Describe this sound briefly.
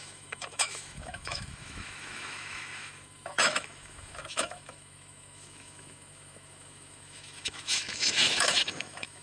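Steel parts of a percussion drilling rig's extraction platform being handled and set together: scattered sharp metallic clinks and knocks.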